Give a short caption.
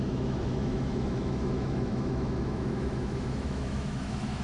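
Steady rumble and low engine hum of a diesel-hauled passenger train, heard from a coach's vestibule by the door.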